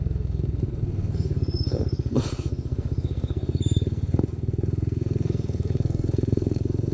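Yamaha NMAX 155 scooter's single-cylinder four-stroke engine running steadily while riding along, heard from the rider's seat as a continuous low pulsing drone. A brief rush of noise comes about two and a half seconds in.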